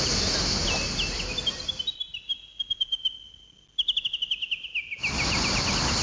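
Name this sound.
ambience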